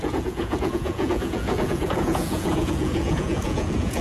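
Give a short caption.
Narrow-gauge steam locomotive, Corris Railway No. 4, a Kerr Stuart 0-4-2 saddle tank, approaching and running past with its train.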